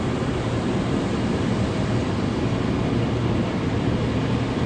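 Automatic tunnel car wash running: a steady rumble of wash equipment and water spray, heard muffled from inside the car's cabin.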